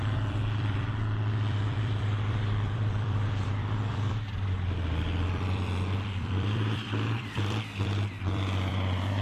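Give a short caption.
Big diesel tractor engines working under heavy load as they pull ploughs, a loud, steady deep drone.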